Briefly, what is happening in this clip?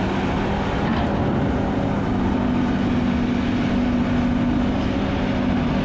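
Link-Belt LS-4300 tracked excavator's diesel engine running under load as it digs and loads, its note shifting in pitch as the boom and bucket work.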